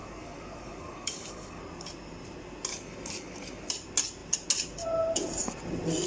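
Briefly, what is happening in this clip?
A metal wire whisk beating spice mix into yogurt in a bowl.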